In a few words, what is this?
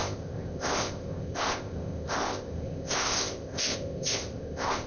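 broom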